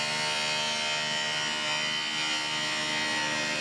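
Electric angle grinder grinding the steel of a grooved tram rail, a steady whine that holds without a break.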